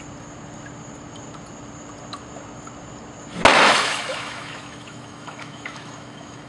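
One loud splash in water about three and a half seconds in, dying away over about a second, with a few faint drips and ticks around it.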